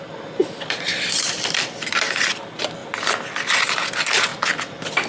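Cardboard and paper packaging of a new phone's box being handled and opened: a busy run of crisp rustles, scrapes and taps starting about half a second in.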